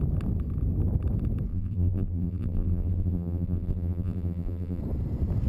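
Wind buffeting the microphone of a camera riding on a bicycle, over a steady rumble and scattered rattling clicks as the bike rolls down a gravel road.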